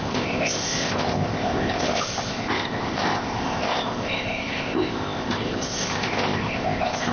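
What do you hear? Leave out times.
AWT four-colour automatic screen printing press cycling.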